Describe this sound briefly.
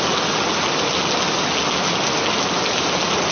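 Steady rain falling, an even hiss of many drops.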